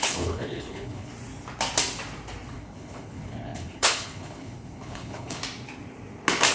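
Plastic cassette tape cases clacking against one another as they are picked up and stacked, a few sharp clicks at irregular intervals, some in quick pairs.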